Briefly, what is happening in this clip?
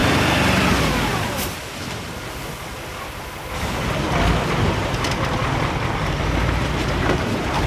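Six-wheel-drive trial truck's diesel engine running under heavy load as it crawls through a muddy pit, with several short hisses of air.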